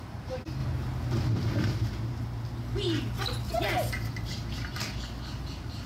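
A steady low hum, with faint, muffled short calls heard through window glass, mostly in the middle of the stretch.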